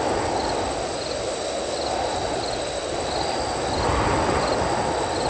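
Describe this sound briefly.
Night insect ambience.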